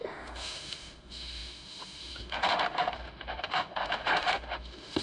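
Small hard plastic action-figure parts being handled, with soft rustling at first and then a quick run of sharp clicks and clacks in the second half as pieces knock together.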